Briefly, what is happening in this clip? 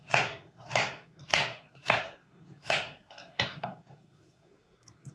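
Kitchen knife chopping peeled raw potatoes into chunks on a wooden cutting board.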